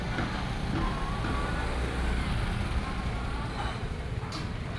Nanxing St., Beipu Township, 新竹縣 - In the shop street
In the shop street, Tourists, The store is finishing the cleaning, Binaural recordings, Sony PCM D100+ Soundman OKM II
24 September 2017, 18:41